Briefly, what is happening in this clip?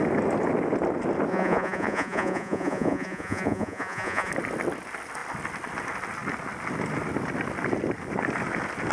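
Wind rushing over the microphone together with the rumble and rattle of a mountain bike riding down a rocky dirt singletrack, with many small clicks and knocks from stones and the bike.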